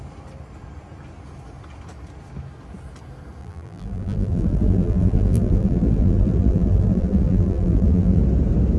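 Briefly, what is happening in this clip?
Steady low hum of an airliner cabin, with a few faint clicks.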